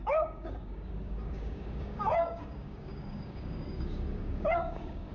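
A beagle barking: four short, high barks spaced a second or two apart.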